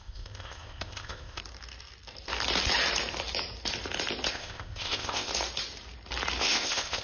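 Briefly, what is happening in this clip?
Hands squeezing, poking and kneading slime, making a steady run of small sticky clicks and pops, some of the slime packed with beads.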